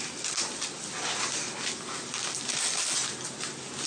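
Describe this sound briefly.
A dog tearing and crinkling glossy magazine pages with its teeth, in short irregular bursts of ripping paper.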